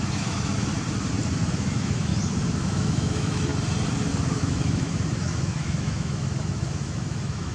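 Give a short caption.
Outdoor ambience: a steady low rumble.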